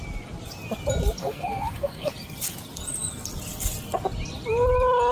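Backyard hens clucking: a few short, soft clucks about a second in, then near the end one hen gives a louder drawn-out call lasting under a second.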